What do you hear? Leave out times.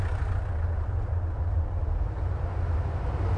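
Car driving on a road.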